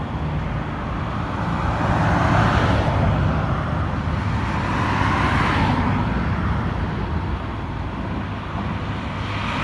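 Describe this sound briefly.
Road traffic.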